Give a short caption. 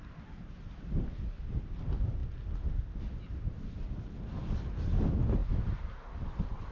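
Wind buffeting the microphone, a gusting low rumble that rises and falls.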